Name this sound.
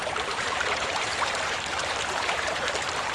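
running water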